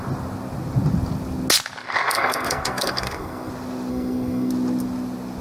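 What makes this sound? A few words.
rifle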